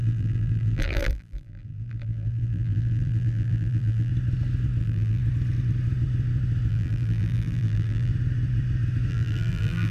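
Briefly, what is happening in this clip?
Snowmobile engine running at a steady speed.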